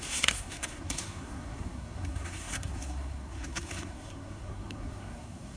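Clear plastic wrapping and a paper tag on a cookie gift box crinkling and rustling as it is handled, in a few short, irregular crackles over a low steady hum.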